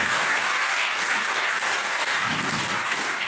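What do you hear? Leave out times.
Audience applause: many hands clapping steadily.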